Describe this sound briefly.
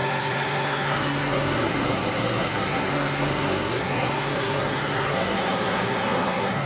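Pickup truck engine held at steady high revs as the truck churns slowly through a mud bog pit.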